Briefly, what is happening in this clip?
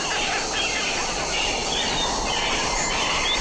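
Several birds chirping, whistling and trilling over a steady outdoor hiss.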